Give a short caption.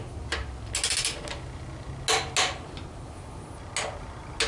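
Click-type torque wrench ratcheting in short bursts of clicks, again and again, as cylinder head bolts are tightened to 30 ft-lb, the first step of a three-step torque sequence.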